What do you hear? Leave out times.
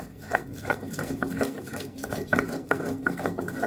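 Stone roller (nora) crushing sliced onion and ginger on a stone grinding slab (shil-nora).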